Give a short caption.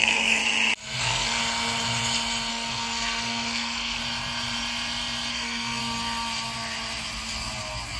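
Electric mixer grinder's motor grinding biscuits into powder, in two runs.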